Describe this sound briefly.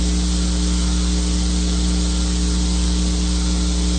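Steady electrical mains hum with a faint even hiss, unchanging throughout.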